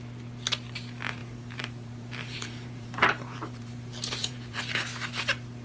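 Pages of a photobook being turned and handled: a series of short paper rustles and snaps, the sharpest a little past two and a half seconds in, with a quick run of them near the end. A steady low hum runs underneath.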